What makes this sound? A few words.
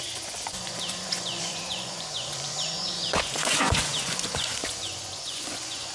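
knocking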